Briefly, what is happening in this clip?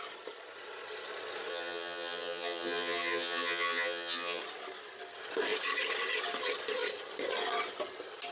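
Chopped onion, capsicum and tomato sizzling in hot oil in a metal pot on a high flame. A steel spatula stirs them, scraping and clinking against the pot again and again.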